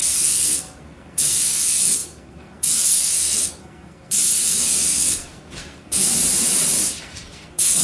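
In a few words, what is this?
paint sprayer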